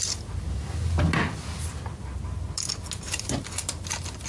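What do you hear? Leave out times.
Small metal clicks and taps as a hand screwdriver turns the screw that holds a well foot valve together inside its perforated metal strainer. Faint.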